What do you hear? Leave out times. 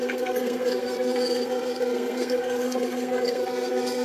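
Two stepper motors driving an Etch-A-Sketch's knobs through pulleys and belts while it draws a pattern, a steady buzzing whine with a strong low hum that starts abruptly and holds level throughout, with a rough rasping noise over it.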